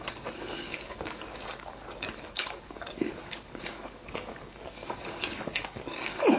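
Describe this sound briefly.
Close-up eating sounds: chewing, wet lip smacks and finger-licking in irregular sharp clicks, with fingers wiping stew off ceramic plates.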